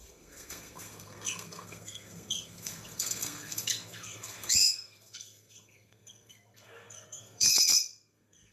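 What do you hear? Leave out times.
Small cage birds chirping and fluttering.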